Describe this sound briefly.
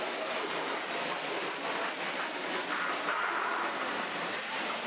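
Steady workshop noise of tools at work on plywood and a steel frame: a continuous hissing rush with many small irregular ticks, holding an even level throughout.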